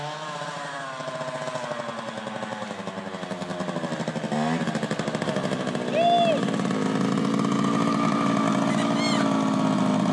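Youth trials motorcycle running as it rides up a dirt trail and slows to a stop, its motor note rising and falling and growing louder as it approaches. A brief high pitched call sounds about five and a half seconds in.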